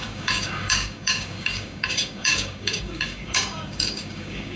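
A spoon tapping and scraping against a plate to knock cornflour onto chicken pieces in a steel bowl: a steady series of sharp, ringing clinks, about two or three a second.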